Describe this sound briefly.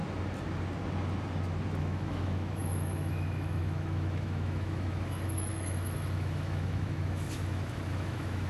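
Road traffic.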